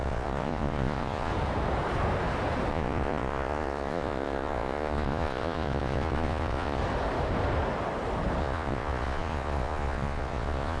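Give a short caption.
Sea surf washing and breaking against concrete breakwater blocks, with steady wind buffeting the microphone.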